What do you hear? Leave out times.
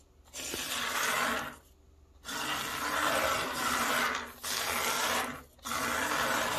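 A 1:76 scale RC drift car being driven in short runs.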